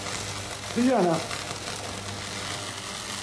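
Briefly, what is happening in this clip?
Electric arc welding: a steady crackling sizzle of the welding arc.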